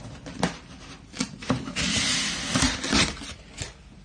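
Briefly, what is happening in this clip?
Packaging handled while unboxing a camera: scattered light clicks and knocks.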